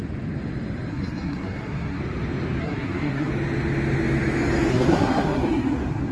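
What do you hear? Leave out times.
Boeing 767-300ER freighter's twin jet engines on landing approach, growing louder as it comes near and passes by.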